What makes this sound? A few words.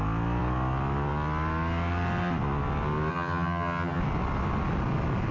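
motorcycle engine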